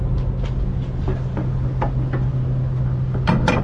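Aluminum jet ski cargo rack being set back onto its mounting base on a Sea-Doo's rear deck: light scattered metal ticks and taps, with two louder knocks close together near the end.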